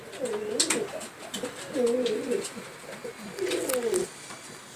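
Domestic pigeons cooing in a loft: three low, wavering coos in a row, with a few short clicks in between.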